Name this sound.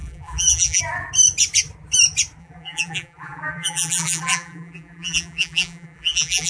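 bulbul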